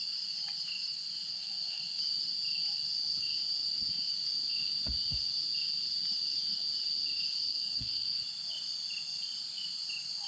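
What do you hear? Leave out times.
Night insects chorusing: a steady high-pitched drone with a pulsing chirp repeating under it, the chorus shifting a few times.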